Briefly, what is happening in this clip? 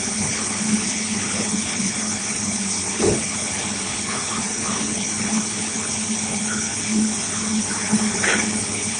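Glass bottle washing machine running: a steady hiss of its rinse jets over a low motor hum, with a few short knocks.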